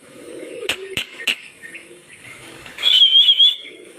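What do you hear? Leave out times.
Indian ringneck parakeet calling.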